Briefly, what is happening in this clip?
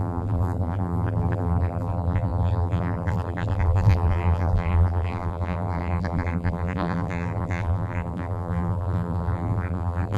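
Mallard ducks quacking, a scattered run of short calls.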